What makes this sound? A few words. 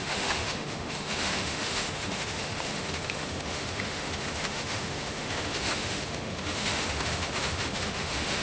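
digging by hand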